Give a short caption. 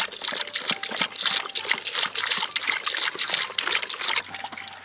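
Saint Bernard lapping water from the stream of a running garden hose.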